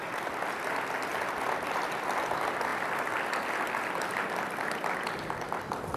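Audience applauding, dying away into a few scattered claps near the end, with a single sharp tap just before it ends.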